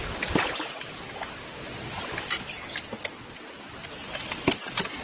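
Canoe being paddled on calm river water: paddle strokes splashing, with water trickling and dripping off the blade in short irregular drips.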